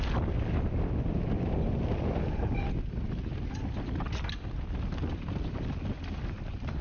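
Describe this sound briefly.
Mountain bike ridden fast down a dirt trail, heard through a GoPro: wind rushes over the microphone while the tyres roll on the dirt and the bike rattles, with many sharp knocks over bumps.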